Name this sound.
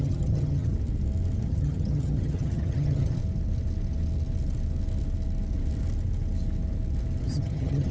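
airplane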